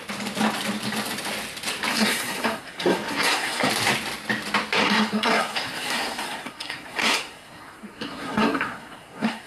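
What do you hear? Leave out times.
Rummaging through a box of small metal hand tools: tools clattering and clicking against each other and the box in quick, irregular bursts.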